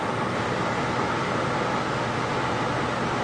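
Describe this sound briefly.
Steady, unchanging rushing background noise in a room.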